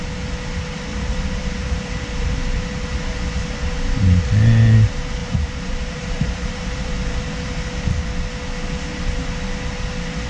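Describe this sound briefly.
Steady fan hum with a constant tone over a low rumble.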